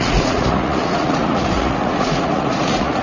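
A steady, even rushing noise with no distinct events: background room noise.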